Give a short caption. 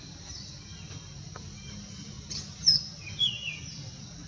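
Outdoor ambience: birds chirping in short, repeated falling notes over a steady high insect drone and a low rumble.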